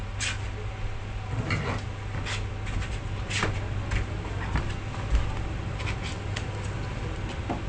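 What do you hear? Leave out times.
Scattered light clicks and clinks of small tools and parts being handled.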